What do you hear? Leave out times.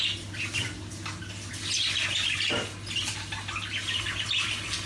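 Budgerigars chattering: a continuous run of short warbling chirps and squawks, with a sharp click here and there.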